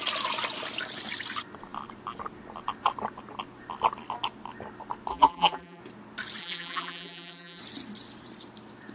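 Running water, like a tap running into a sink, in two spells of a couple of seconds each, with short clinks and knocks in between.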